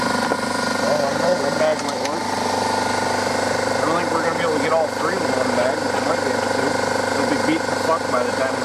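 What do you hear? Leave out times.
Air compressor running steadily at a constant pitch to feed a sandblaster, a continuous drone with no change in speed.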